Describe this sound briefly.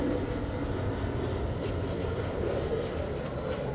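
Twin-engine jet airliner on final approach with its landing gear down.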